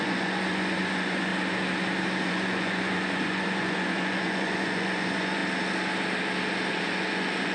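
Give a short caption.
A machine's motor running with a steady, loud hum.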